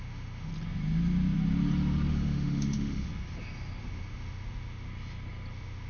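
A low rumble that swells about half a second in and fades away a couple of seconds later, over a steady background hum, with a couple of faint clicks near its end.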